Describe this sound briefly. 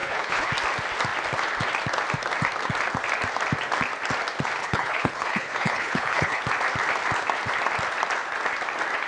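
Audience applauding, a long, steady round of clapping.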